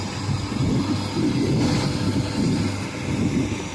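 Rice combine harvester running and cutting its way into standing rice: a steady low engine hum under a rough mechanical clatter that grows louder through the middle.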